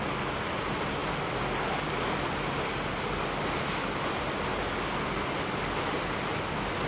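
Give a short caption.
Steady rushing noise aboard a moving river tour boat, with a low hum underneath.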